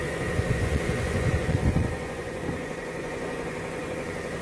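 Steady hum of a Toyota Calya's roof-mounted rear air circulator fan blowing air from the air conditioning, over the idling engine. Some low, irregular bumps come through in the first two seconds.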